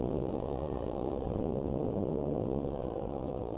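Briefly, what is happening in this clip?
Wind from the airflow of a hang glider in flight buffeting the microphone of a camera mounted on its wing: a loud, steady rushing rumble.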